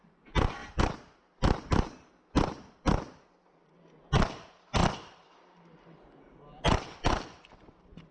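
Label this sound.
pistol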